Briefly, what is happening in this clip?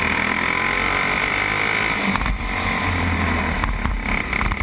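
Racing go-kart engine heard from on board at full race pace, its pitch climbing on the straights and dropping back into the corners over and over.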